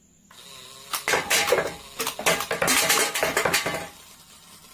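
Two stacked aluminium drink cans hit by cardboard projectiles from a rubber-band toy grenade launcher, clattering and ringing as they topple and roll. It is a quick run of sharp knocks that starts about a second in and stops about three seconds later.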